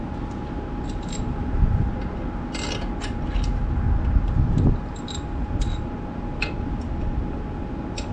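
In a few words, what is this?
hand tools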